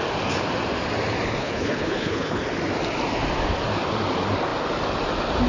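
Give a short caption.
River rapids rushing over rocks: a steady noise of white water.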